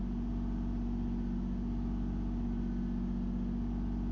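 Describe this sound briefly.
Kubota KX033 mini excavator's 24-horsepower diesel engine running, its note shifting several times as the boom and arm are worked on the hydraulics.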